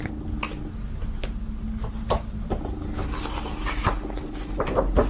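Pages of a thick hardcover photo book being turned by hand: a series of short paper flicks and rustles, with soft taps as each page settles.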